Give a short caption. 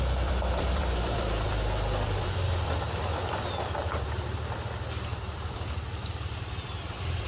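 Loaded rollback tow truck's engine running.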